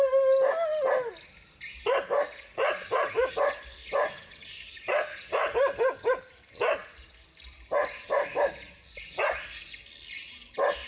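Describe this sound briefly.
Dogs barking repeatedly in short clusters of sharp barks.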